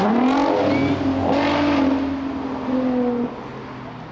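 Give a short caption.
Sports car engines revving hard as they pass by, one after another, the revs climbing and dropping back several times. The loudness jumps suddenly between passes where short clips are cut together.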